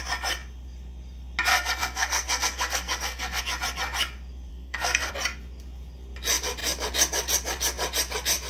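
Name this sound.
rasp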